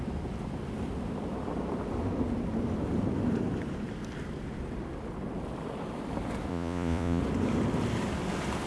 Sound of the waves, In the circular stone shore, The weather is very hot
Zoom H2n MS +XY
Taitung County, Taiwan, 5 September 2014